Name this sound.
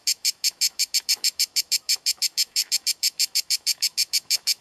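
cicada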